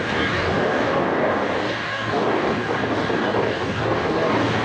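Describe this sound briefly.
Diesel freight locomotive approaching slowly at the head of a freight train.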